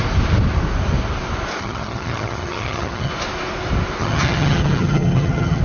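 Jet engines of a twin-engine airliner on final approach and touching down, a steady jet noise that grows a little louder near the end. Strong gusty wind buffets the microphone throughout.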